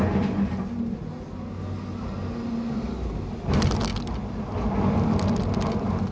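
John Deere 350G excavator's diesel engine running steadily under hydraulic load, heard from inside the cab. A sudden loud clank comes about three and a half seconds in as the bucket goes back into the rip rap on the barge, and a run of rock clatter and scraping follows near the end.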